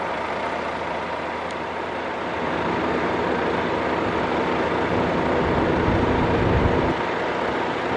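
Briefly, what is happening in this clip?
Airbus A330-243F freighter's Rolls-Royce Trent 700 turbofans at takeoff thrust during the takeoff roll: a steady distant roar with a whine. Wind thumps on the microphone now and then.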